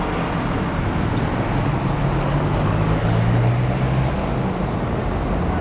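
Steady street traffic noise, with a passing vehicle's low engine hum swelling about one and a half to three and a half seconds in.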